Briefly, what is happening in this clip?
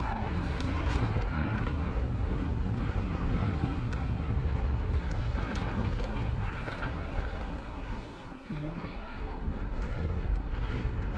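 2020 Specialized Turbo Levo electric mountain bike riding down a rocky dirt trail: wind buffets the camera microphone over the rumble of tyres on dirt and rock, with frequent knocks and rattles from the bike.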